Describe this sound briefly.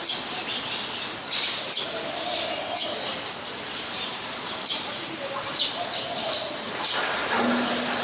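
Eurasian tree sparrows chirping.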